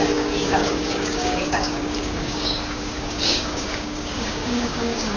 shrine visitors throwing coins, ringing a bell and splashing a holly statue with water.